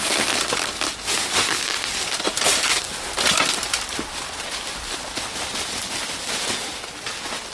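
A plastic grow sack rustling and crinkling as it is held upside down and shaken, with soil pouring out of it into a wheelbarrow. The rustling is densest in the first half and then eases to a softer, thinner sound.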